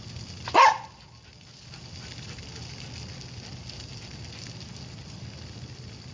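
A single short, loud animal call, such as a bark, about a second in, over a faint steady hiss and low hum.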